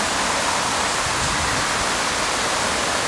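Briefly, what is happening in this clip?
Outdoor park ambience.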